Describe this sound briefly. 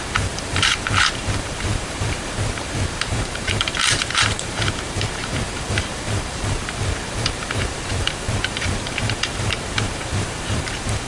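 Modded 3x3 'diamond cube' twisty puzzle being turned by hand: irregular plastic clicks and clacks as its layers turn.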